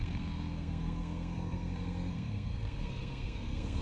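Sport quad (ATV) engine running under way, heard from the rider's own machine. Its pitch holds steady, then drops a little about two and a half seconds in.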